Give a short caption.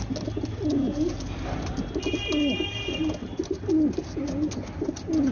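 Homing pigeons cooing over and over in short, low, gliding coos, the bow-coo of a cock pigeon bowing and turning round to court a hen.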